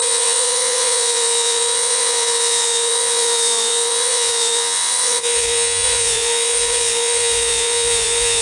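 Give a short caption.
Handheld high-speed rotary tool running with a steady whine while it grinds and brushes a bare die-cast metal model body.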